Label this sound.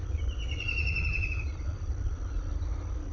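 bird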